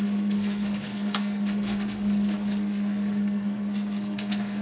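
A steady low hum, with scattered light clicks and rubs of a hydraulic tube and its fitting being worked back and forth under a tractor to break it free.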